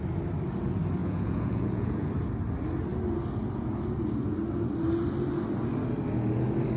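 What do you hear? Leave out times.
Several BRISCA F1 stock cars' V8 engines running flat out in a race, a steady engine drone whose pitch rises and falls as the cars lap the track and pass.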